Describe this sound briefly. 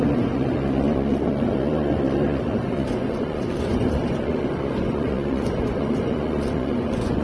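Steady drone of a car driving along at a constant speed, heard from inside the cabin: road and engine noise.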